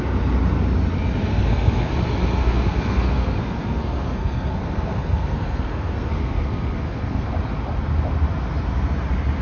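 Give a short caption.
Street traffic with TVR rubber-tyred guided trams passing, a steady low rumble of tyres and running gear.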